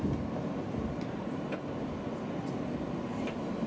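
A New York City subway train heard from inside the car as it pulls out of a station: a steady rumble of wheels and running gear, with a few sharp clicks over the rail joints.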